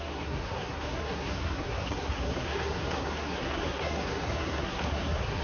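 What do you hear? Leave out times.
Recycled sand falling steadily onto a stockpile, a continuous rain-like rush, over the low rumble of processing-plant machinery.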